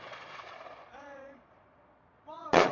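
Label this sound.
bang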